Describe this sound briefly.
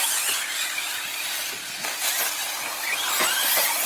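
Electric radio-controlled short course trucks racing on a dirt track.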